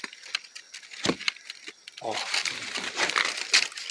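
Dry leaf litter on a forest floor crackling and rustling as it is brushed and handled, with a few sharper crackles about a second in and near the end.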